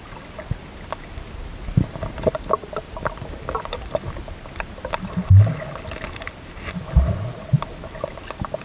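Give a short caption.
Handling noise of a camera filming underwater: scattered muffled knocks and water movement.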